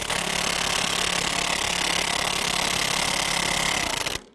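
Craftsman V20 brushless half-inch high-torque impact wrench (CMCF940M1) hammering steadily at full output, driving a wheel lug nut as tight as it will go; it stops about four and a half seconds in.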